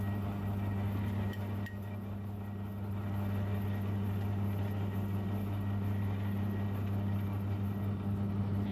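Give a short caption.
Steady low hum of a motor vehicle engine running nearby, over street traffic noise.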